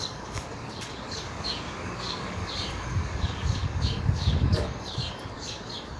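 A bird chirping over and over, short falling chirps about twice a second.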